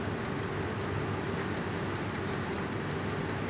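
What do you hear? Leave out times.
Yarn winding machine running steadily as it unravels defective knit fabric and winds the yarn back onto its drums: an even whirring hum with a faint steady tone.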